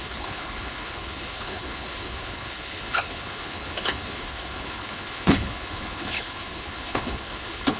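Cookware handled at a camp stove: about six sharp knocks and clinks as a metal pot, its lid and a coffee press are set down on the metal stove table and grate, the loudest just past the middle. A steady background noise runs underneath.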